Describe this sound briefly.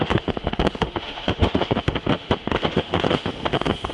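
Passenger train running at speed, heard from inside a carriage: wheels clattering over the track in dense rapid clicks over a steady rushing hiss.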